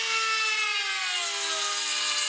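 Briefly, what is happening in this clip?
Electric rotary cutters on a multi-spindle copy-carving duplicator cutting wooden blanks.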